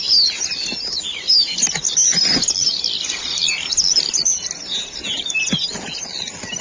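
Small songbirds twittering and singing continuously in many overlapping high chirps and trills, with a few crunching footsteps on stubble and crusted snow.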